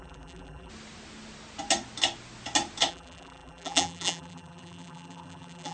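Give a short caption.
Pull-chain speed switch of a Casablanca Delta II ceiling fan being pulled through its positions: five pulls, each a pair of sharp clicks. Under the clicks is the motor's hum as it runs at minimum on a solid-state speed control.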